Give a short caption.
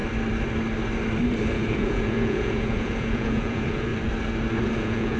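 Jet ski engine running steadily at cruising speed, one even engine note over the rushing noise of travel across choppy water.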